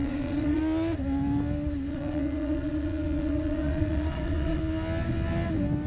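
BMW S1000RR's 999cc inline-four engine at high revs under hard acceleration, heard from on the bike with wind rush. The engine note climbs, drops with an upshift about a second in, climbs slowly again, then drops with another upshift near the end.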